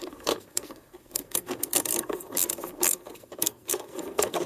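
Hand screwdriver with a T27 Torx bit driving screws into the condensate pump's metal bracket and plate, a run of quick irregular clicks and ticks as it turns.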